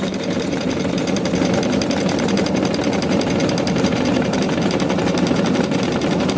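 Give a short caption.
Miniature Wilesco toy machine shop running under steam from a D-20 steam engine: belts, pulleys, shafting and a small press turning together in a steady, fast mechanical clatter.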